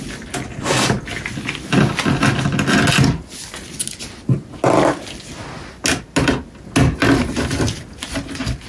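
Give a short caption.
Phillips screwdriver backing out motherboard screws in a steel desktop PC chassis: irregular clicks, taps and short scrapes of the bit and screws against the metal.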